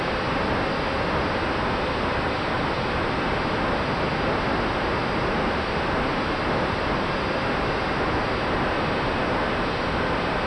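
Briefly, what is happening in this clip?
Steady loud rush of airflow over the onboard camera of a small foam RC plane in flight, with a faint steady hum from its electric motor and propeller underneath.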